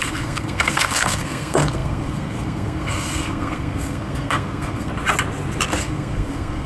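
A pen writing on paper: short scratchy strokes and taps, with one slightly longer stroke near the middle as a line is drawn.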